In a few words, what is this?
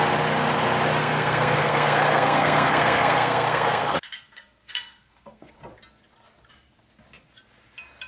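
machine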